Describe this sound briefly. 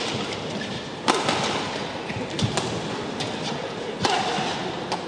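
Badminton rackets striking a shuttlecock in a fast doubles rally.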